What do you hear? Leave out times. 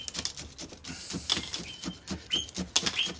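Wooden chopstick poked repeatedly into granular bonsai substrate in a plastic colander pot, the grains clicking and rattling in quick, irregular ticks as they settle around the roots.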